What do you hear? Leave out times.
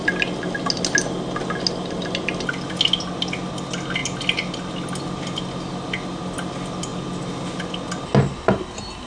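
Ground coffee tipped into a Hario 02 cone dripper with a few light taps.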